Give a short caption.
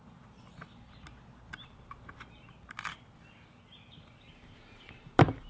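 Small scattered metallic clicks and ticks of a screwdriver and screws being worked into the brass receiver of a Crosman 761XL air rifle during reassembly, over a faint steady hum.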